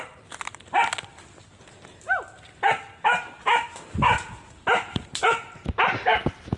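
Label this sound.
dog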